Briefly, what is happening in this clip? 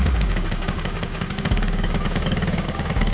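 Briggs & Stratton LO206 single-cylinder four-stroke kart engine running on a dyno, revved up and let back down several times under load as it is warmed up.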